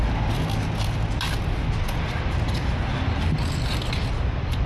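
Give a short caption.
Steel brick trowel scraping and tapping against brick and mortar as mortar is packed into the joints above a steel beam.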